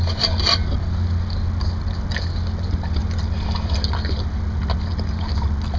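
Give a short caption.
A dog chewing and eating broccoli and meat from a stainless steel bowl, with scattered short crunches and clicks.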